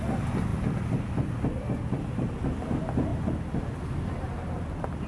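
Soba knife chopping down through folded buckwheat noodle dough onto a wooden board: a quick run of soft knocks over a steady low background rumble.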